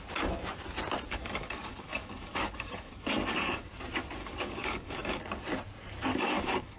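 Ribbon being looped, pinched and pressed into a bow maker by hand: scattered small clicks and taps, with two longer rustles of the ribbon about three and a half and six and a half seconds in.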